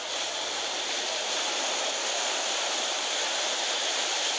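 Steady beach ambience: a continuous hiss of surf and wind, with faint crowd voices underneath.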